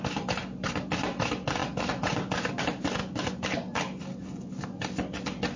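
A deck of cards being shuffled by hand: a quick run of crisp card-on-card flicks and slaps, easing off briefly a little past four seconds in, then resuming.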